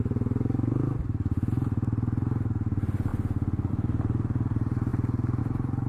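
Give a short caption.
A 200 cc single-cylinder motorcycle engine running steadily as the bike pulls away and rolls at low speed, heard from the rider's seat.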